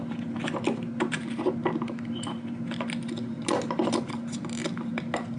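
Light clicks and taps of small earring studs and their packaging being handled and put back, with one sharper click a little over three seconds in. A faint steady hum sits underneath.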